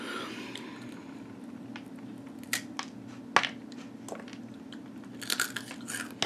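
A person chewing crunchy rolled corn tortilla chips (Takis), with a few sharp crunches over a faint steady hum.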